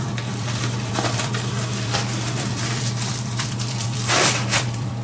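Bubble wrap rustling and crinkling as it is peeled off a boxed device by hand, with a louder crackle of tearing plastic about three-quarters of the way through.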